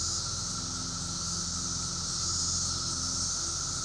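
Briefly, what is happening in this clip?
Chorus of 17-year periodical cicadas: a continuous high buzzing drone that swells and fades, over a steady lower whine.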